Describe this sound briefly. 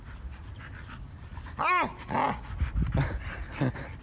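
A Dogo Argentino making vocal noises during rough play on its back.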